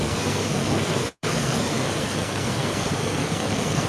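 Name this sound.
hiss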